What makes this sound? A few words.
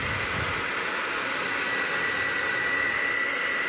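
hair dryer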